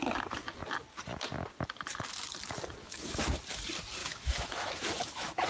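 Woven plastic sack rustling and crinkling as whole squashes are handled and loaded into it, with scattered light knocks and one heavier thud about three seconds in.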